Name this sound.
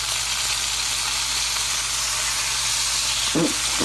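frying burger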